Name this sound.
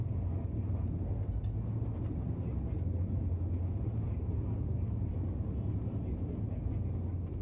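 train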